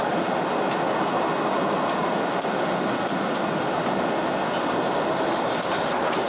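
Running noise heard inside the passenger car of a JR Shikoku 8000 series electric limited express at speed: a steady rumble with scattered sharp clicks, the clicks coming more often near the end.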